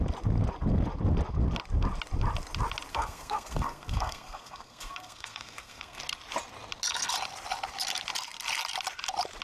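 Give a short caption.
A dog running flat out on a dirt trail with a camera harnessed to its back: the rhythmic thud and rattle of its gait shaking the mount, with rushing noise.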